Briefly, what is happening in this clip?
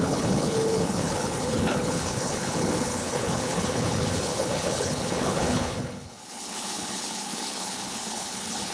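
Steam locomotive 73050, a BR Standard Class 5, heard close by.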